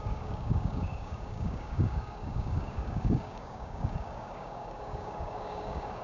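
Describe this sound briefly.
Wind buffeting the microphone in uneven gusts, over the faint hum of a small electric RC airplane's motor and propeller flying at a distance.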